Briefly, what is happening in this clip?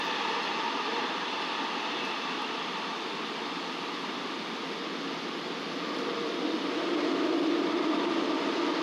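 Busan Metro Line 2 subway train running between stations, heard from inside a passenger car: steady running noise with a few steady hum tones underneath.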